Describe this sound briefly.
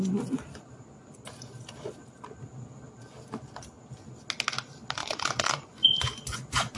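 Packed cornstarch knocking and crumbling out of an upturned plastic Powerade bottle as it is tapped and shaken.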